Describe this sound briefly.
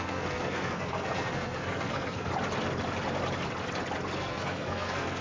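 Small boat's motor running steadily with water washing along the hull as it moves through the harbor.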